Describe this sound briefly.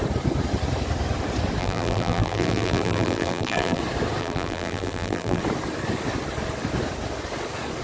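Continuous rumble of a moving vehicle heard from on board along a rough dirt road: engine and road noise that rises and falls unevenly.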